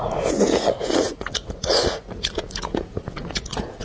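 A person chewing a mouthful of rice and meatball right at the microphone: irregular smacking chews with many small, sharp mouth clicks.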